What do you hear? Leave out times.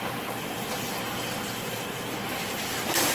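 Water spraying from a pistol-grip garden hose nozzle into a bathtub, a steady hiss.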